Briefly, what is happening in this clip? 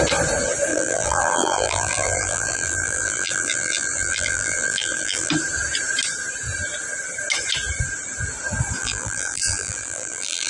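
Surface grinder running with a steady whine, resurfacing a hydraulic gear pump housing.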